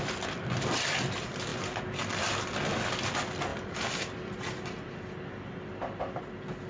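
Baking paper rustling and crinkling in several bursts as it is peeled off a chilled sheet of butter, loudest about half a second in. It then gives way to quieter handling of the butter on the dough.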